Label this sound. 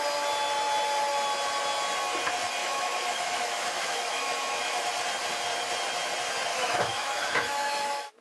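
power tool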